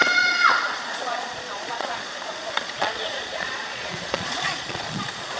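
A child's high-pitched shout, held for about a second at the start, then scattered children's voices and a few light ticks.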